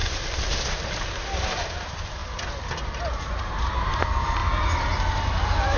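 A building section collapsing under demolition: a continuous crackling, clattering noise of falling rubble and timber, over a steady low rumble.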